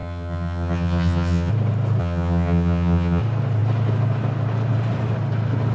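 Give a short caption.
Side-by-side UTV engine running steadily as the vehicle drives along a dirt track, a loud low drone with rattling and driving noise, heard from the driver's seat.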